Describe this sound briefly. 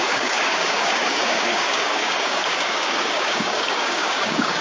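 Steady rushing of a mountain creek flowing over rocks.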